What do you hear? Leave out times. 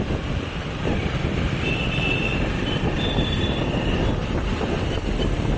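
Busy road traffic heard from a moving vehicle: a steady rumble of engines and tyres, with short high horn beeps now and then.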